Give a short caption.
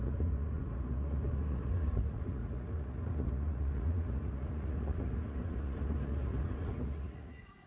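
Steady low rumble of a moving vehicle heard from inside.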